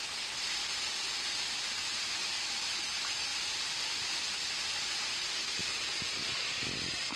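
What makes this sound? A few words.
hiss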